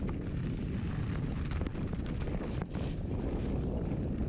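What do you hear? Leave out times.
Wind rushing over the microphone of a mountain bike rider's camera at speed: a loud, steady rush, with many quick clicks and rattles from the bike on rough trail.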